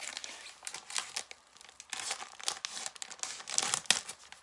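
Clear plastic packaging bag crinkling and tearing as it is pulled open by hand, in irregular rustles that get busier from about halfway through.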